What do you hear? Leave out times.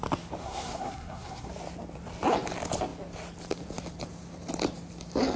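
Heavy-duty industrial-grade zipper on a BedRug Impact bed liner being pulled along in short, irregular bursts, mixed with the scraping and rustling of the stiff liner pieces being handled. A faint steady hum runs underneath.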